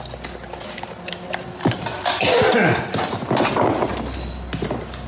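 A short, loud vocal sound about halfway through, with a few light knocks and rattles just before and after it.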